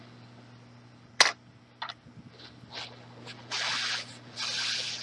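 Rework-bench tool handling: one sharp click, then a couple of lighter clicks, then two short bursts of hiss from the hot-air rework station's nozzle as it is brought over the iPhone 6 Plus board to heat the Meson touch IC for removal. A low steady hum runs underneath.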